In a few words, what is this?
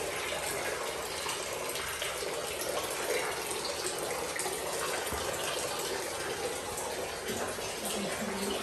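water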